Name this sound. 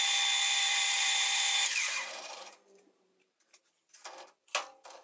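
lathe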